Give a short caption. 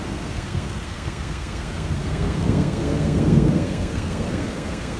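Thunder rumbling in repeated rolls over steady rain.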